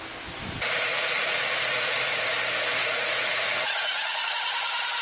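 Angle grinder shaping a steel plate clamped in a vise: a steady grinding sound starting about a second in. About four seconds in it changes abruptly to a milling machine cutting a lightening hole through steel plate with a hole saw, a rapid fine chattering.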